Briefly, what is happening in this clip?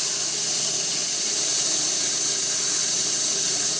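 Belt sander running steadily while the edge of a carbon fibre sheet is ground against its belt: a motor hum under a grinding hiss.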